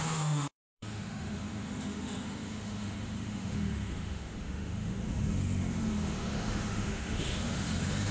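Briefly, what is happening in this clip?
Toyota Avanza with an aftermarket 4-2 header, stainless resonator and stainless muffler, revved up and down, the exhaust tuned for a crisp, dry note that does not crackle. After a brief cut come road traffic sounds: the car and motor scooters driving past, with several passing vehicles sweeping by.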